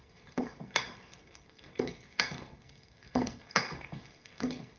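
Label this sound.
utensil on bowl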